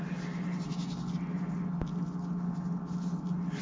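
A salt or pepper shaker being shaken over raw meat in a stainless steel bowl: a faint, quick patter of grains, with a single click about two seconds in, over a steady low hum.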